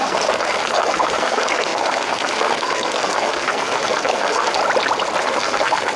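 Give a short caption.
Water in a home aquarium trickling and splashing steadily, many tiny splashes run together into an unbroken rush, the sound of the tank's water circulation.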